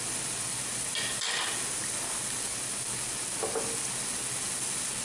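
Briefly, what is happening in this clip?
Oil sizzling steadily around a gram-flour-batter-coated bread pakoda shallow-frying in a pan, with a few scattered sharp pops and crackles.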